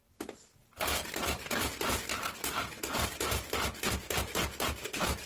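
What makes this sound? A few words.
food chopper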